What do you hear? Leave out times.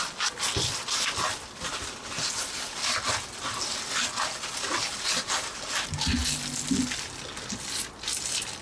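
Gloved hands mashing and mixing homemade doenjang (fermented soybean paste) in a stainless steel pot: irregular wet squelching with the crinkle of plastic gloves.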